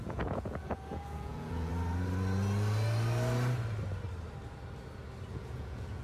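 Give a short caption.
Supercharged air-cooled 1600 flat-four of a 1967 VW Beetle, heard from inside the cabin while driving.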